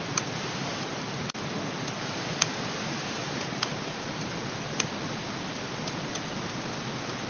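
Computer keyboard keys clicking now and then as text is typed: single sharp clicks at uneven intervals over a steady hiss.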